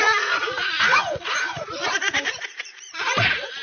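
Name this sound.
punches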